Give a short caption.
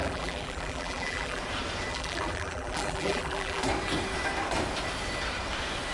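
Freight train of heavy flat wagons loaded with M1 Abrams tanks rolling past, a steady rumble broken by irregular clanks and knocks from the wheels and couplings.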